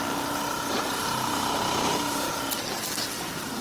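RecoverFun Plus percussion massage gun running, its motor giving a steady hum and whine as its head pounds against the body.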